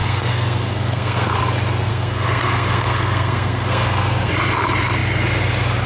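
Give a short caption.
A steady low hum with many short, high chirps scattered irregularly through it.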